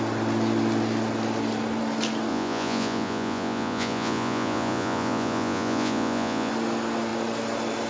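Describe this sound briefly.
Bosch Rotak 34-13 corded electric rotary lawnmower running and cutting grass.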